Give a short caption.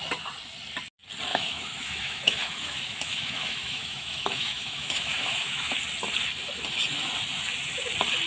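Chicken pieces sizzling in oil and masala in a cast-iron pan while a metal spatula stirs them, scraping and clicking against the pan.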